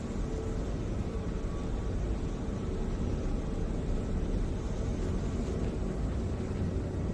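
Steady low rumble and hiss of airport terminal ambience, with a faint steady hum underneath and a couple of faint clicks near the end.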